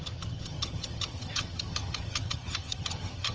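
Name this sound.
knife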